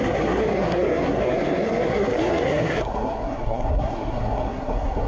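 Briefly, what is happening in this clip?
Rushing river water, a steady wash of fast current.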